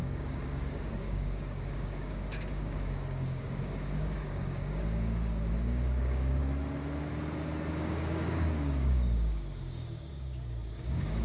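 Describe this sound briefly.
Engine of the moving vehicle carrying the camera through city traffic, running loud and steady. Its pitch climbs slowly as it speeds up.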